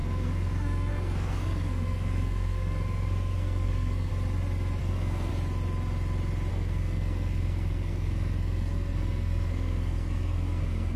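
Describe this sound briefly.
Vehicle engine running steadily as it drives along, a loud low drone with a constant note.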